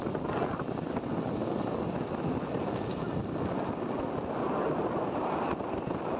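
Wind buffeting the microphone on a moving motor scooter: a loud, steady rush that cuts off suddenly near the end.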